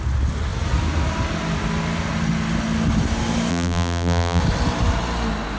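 A car driving past on the road, its engine hum and tyre noise growing louder to a peak about three to four seconds in, then fading.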